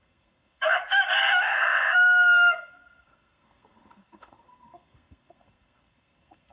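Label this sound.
rooster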